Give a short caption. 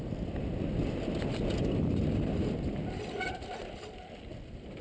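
Downhill mountain bike descending a rocky, dusty trail at speed, heard from the rider's helmet camera: a steady rumble of tyres crunching over loose stones and the bike rattling.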